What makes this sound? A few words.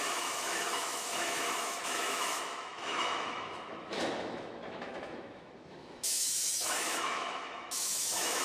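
paint sprayer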